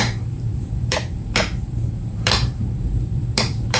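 Gearwrench 120XP 3/8" flex-head stubby ratchet, its pawl springs cut down, turned slowly in reverse with its pawls clicking over the teeth: six faint, separate clicks at uneven intervals, roughly one every half second to second.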